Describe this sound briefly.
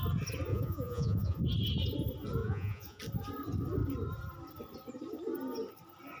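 Domestic pigeons cooing over and over in a feeding flock.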